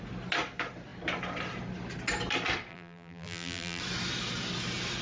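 A pan knocking and clattering in a kitchen sink, then the faucet running in a steady hiss from about three and a half seconds in as the pan is rinsed.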